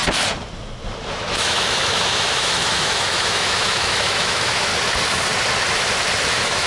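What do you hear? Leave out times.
Water pouring over a small dam wall into a creek: a steady, loud rush.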